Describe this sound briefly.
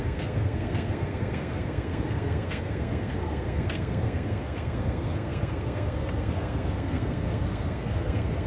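Steady low rumble of wind and handling noise on a handheld camera's microphone carried at a walk, with a few faint ticks now and then.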